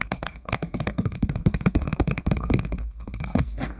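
Fingers and nails handling a tarot card close to the microphone: a rapid run of small clicks and scratches that thins out near the end.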